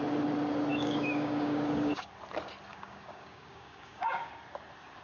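Outdoor woodland ambience: birds chirping over a steady low hum, which cuts off abruptly a little over one and a half seconds in. Quieter background follows, with a single short animal call about four seconds in.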